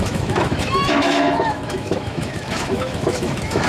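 Jaw rock crusher, belt-driven by a Burrell steam traction engine, running and cracking rocks with a rapid clatter of knocks, a few a second. A voice calls out briefly about a second in.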